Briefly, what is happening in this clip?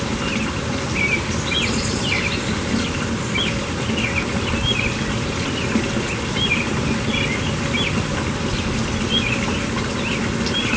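Small birds chirping in short, irregular calls throughout, over the steady splashing of water pouring from a garden pump spout into a rock pond.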